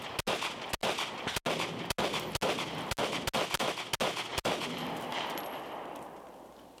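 Semi-automatic handgun firing 9mm 124-grain Hydra-Shok hollow points in a rapid string of about ten shots, roughly two a second, into a car body. Each shot is sharp and echoes, and the echo dies away after the last shot about four and a half seconds in. Another loud sharp sound comes right at the end.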